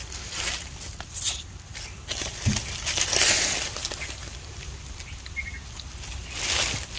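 Intermittent rustling and scuffing of dry leaf litter and clothing as a baby monkey is handled on a person's lap, loudest about three to four seconds in.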